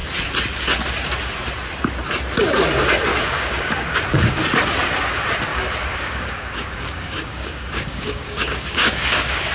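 Tennis balls struck by rackets and bouncing, each hit a sharp crack that echoes around a domed indoor court. The loudest hit comes about four and a half seconds in, with lighter clicks and footfalls on clay around it.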